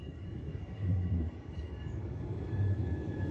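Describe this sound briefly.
Electric tram passing close by: a low rumble of wheels on rails that builds as it approaches, with a run of knocks as it goes past.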